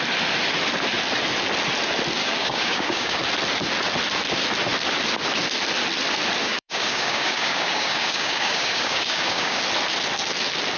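Steady rain pattering on wet pavement and road, an even hiss with a momentary dropout a little past halfway.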